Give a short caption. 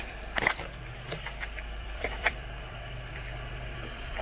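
Car engine running, a steady low hum heard from inside the cabin, with a few irregular knocks and scrapes from a handheld camera being moved about.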